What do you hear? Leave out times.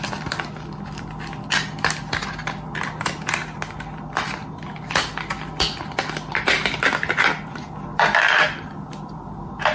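Unpacking by hand: a Fenix AER-02 remote pressure switch being worked out of its clear plastic blister tray. Scattered small clicks and taps of plastic and parts being handled.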